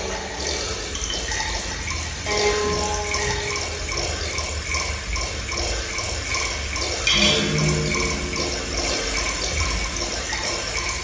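Ambient soundscape track of steady water-like rushing over a low rumble, with a few short held tones rising out of it, near 2.5 seconds in and again around 7.5 seconds in.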